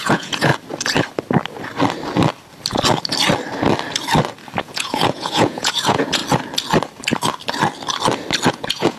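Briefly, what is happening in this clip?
Blue-dyed ice coated in passion fruit pulp being bitten and chewed: rapid, crackling crunches that keep going with only a couple of brief pauses.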